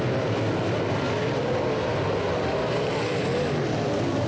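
Several UMP dirt modified race cars' V8 engines running hard at once, loud and continuous, their pitches overlapping and wavering up and down as the cars race around the dirt oval.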